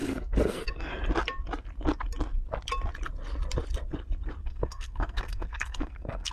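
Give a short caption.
Close-miked eating of noodle soup: wet chewing with many small clicks, and a few longer slurps.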